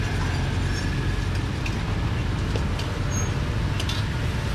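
Steady low rumble of street traffic, with a few faint clicks about three and four seconds in.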